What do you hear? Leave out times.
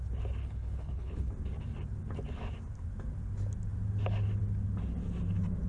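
A steady low rumble, with a few short clicks and scrapes of a screwdriver driving the drain screw into an outboard's lower gearcase.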